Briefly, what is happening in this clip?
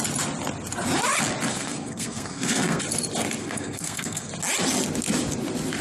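Clicks and scrapes from handling small metal trailer parts.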